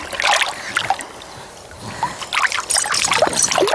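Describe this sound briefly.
River water splashing and sloshing in irregular bursts as a monkey is scrubbed and bathed by hand in the shallows.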